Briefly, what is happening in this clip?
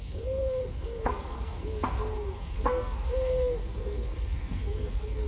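Pigeon cooing.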